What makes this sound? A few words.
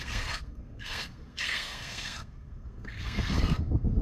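concrete trowel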